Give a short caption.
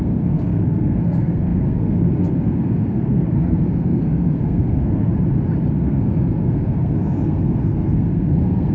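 Steady cabin noise inside a Boeing 737-900ER in flight: an even, loud rush of airflow and drone from its CFM56-7B turbofans, heaviest in the low end, unchanging throughout.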